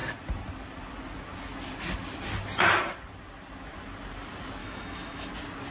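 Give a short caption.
A knife chopping down onto a wooden cutting board.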